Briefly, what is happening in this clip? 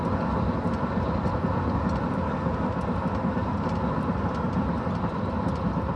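Steady road and wind noise of a car travelling at highway speed, an even rumble that holds unchanged throughout.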